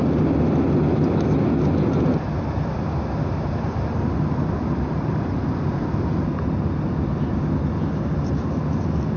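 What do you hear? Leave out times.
Steady low rumble of a vehicle in motion.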